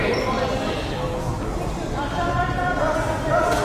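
Background voices talking and calling out across a large sports hall, with a few soft thuds.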